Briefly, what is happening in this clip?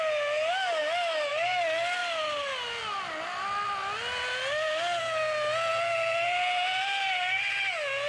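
Electric rotary polisher spinning a foam compounding pad against a fiberglass boat hull, cutting the wet-sanded gelcoat with marine compound. Its motor whine wavers up and down in pitch throughout, over a steady low hum.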